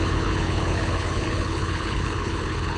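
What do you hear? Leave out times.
Tractor diesel engine running under load.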